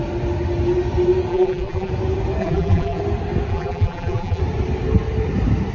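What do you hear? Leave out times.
JR East 209 series electric commuter train departing. The whine of its traction motors rises steadily in pitch as it accelerates, over a heavy rumble of wheels on the rails.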